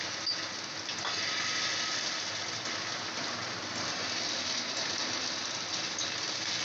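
Marinated sardines shallow-frying in hot oil, a steady sizzle with a few sharp pops, as more fish are laid into the pan.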